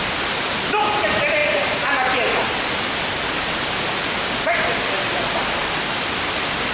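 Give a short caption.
Low, indistinct speech in short phrases with pauses between them, over a steady recording hiss.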